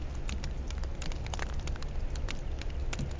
Simpson Lake, Valley Park, Missouri, USA - Simpson Lake Shelter
Water droplets from snow melting on roof of Simpson Lake Shelter. Passing plane.